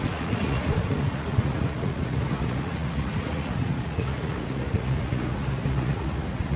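Freight train of loaded flatcars rolling past, a steady rumble of steel wheels on rail.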